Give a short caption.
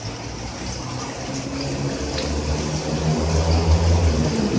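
Floodwater running and rain falling, a steady watery hiss.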